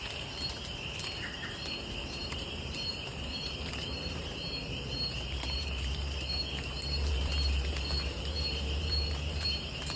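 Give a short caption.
Night insect chorus: a steady high trill.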